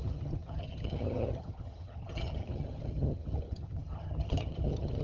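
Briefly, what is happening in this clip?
Mountain bike ridden fast down a dirt forest trail, heard from a rider-mounted camera: loud wind buffeting on the microphone over tyre rumble and the clatter of the bike over roots and bumps.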